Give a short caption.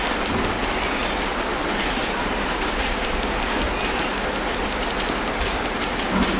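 Steady hiss of background noise with a low electrical hum, the room tone picked up by a voice-over microphone.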